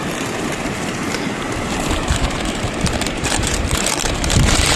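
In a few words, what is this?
chip bag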